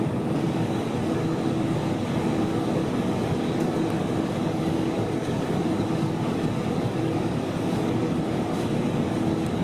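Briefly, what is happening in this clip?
Airbus A320-232's IAE V2500 turbofans at takeoff thrust, heard inside the cabin over the wing: a steady engine and airflow rush with a low hum beneath, as the jet lifts off and climbs out.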